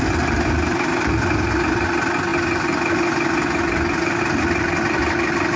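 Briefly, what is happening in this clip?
Heavy diesel engine idling steadily.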